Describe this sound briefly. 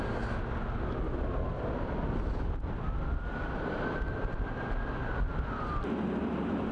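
Steady rumble of idling emergency vehicles and road noise.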